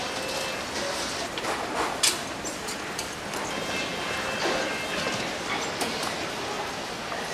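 Steady background hubbub of a busy indoor hall, with faint distant voices and a few soft knocks and footsteps.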